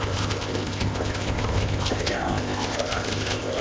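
Large sculpture burning in a big open fire: steady crackling with many sharp pops over a low rumble of flames. A crowd's voices chatter throughout.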